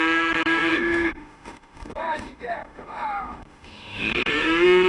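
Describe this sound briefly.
Hereford cattle mooing.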